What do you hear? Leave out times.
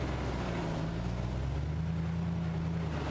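Jeep Grand Cherokee WJ's engine revving up and down again and again under load as the 4x4 crawls over a steep dirt mound.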